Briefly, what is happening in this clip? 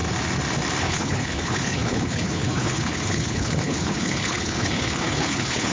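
Steady rush of wind buffeting a phone microphone on a moving motorcycle, over the running of its engine.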